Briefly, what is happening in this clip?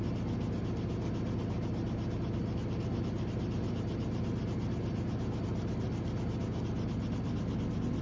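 Graphite of a No. 2 pencil rubbing on sketchbook paper in slow, light shading strokes, over a steady low hum from a running washing machine.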